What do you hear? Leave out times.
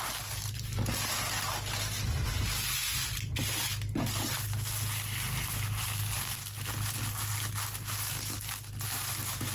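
Thin tissue paper rustling and crinkling unevenly as a wrapped package is handled, unsealed and unfolded.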